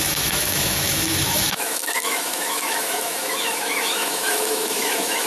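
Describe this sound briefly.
Clumps of onion pakoda batter deep-frying in hot oil in a kadhai: a steady sizzle with many sharp pops and crackles.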